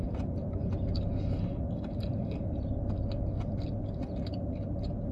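A person chewing fried chicken gizzards and livers close to the microphone, with many small wet clicks of the mouth. A steady low hum runs underneath.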